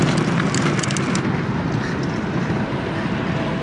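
The small wheels of a loaded pull cart rolling over pavement, a steady rolling noise with a few rattling clicks in the first second or so.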